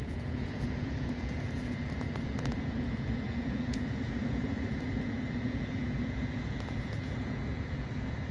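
Diesel freight locomotives running, a steady low rumble with a faint steady whine above it.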